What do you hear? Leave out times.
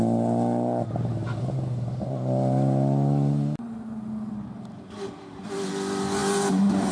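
Rally car engines held at high revs under full throttle.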